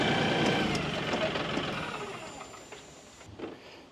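LS compact tractor's diesel engine running, then dying away over the next two seconds or so until it is faint.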